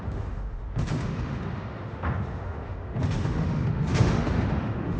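Artillery and gunfire, four shots roughly a second apart, each trailing off into a low rumble.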